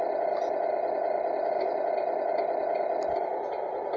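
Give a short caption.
Steady, rough mid-pitched drone from the model Scania truck as it drives.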